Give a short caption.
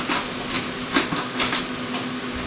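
Irregular metallic clanks and knocks from the lower door of a Vigas wood-gasification boiler.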